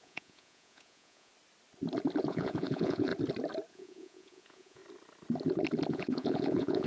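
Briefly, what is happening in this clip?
A diver's breathing heard underwater.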